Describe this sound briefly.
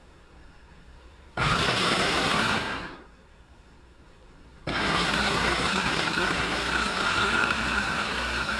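Small electric food processor grinding raw shrimp and squid into a fine paste. It is pulsed in short bursts.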